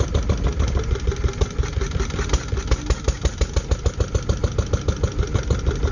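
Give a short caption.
Lister D single-cylinder petrol stationary engine running steadily after its restoration.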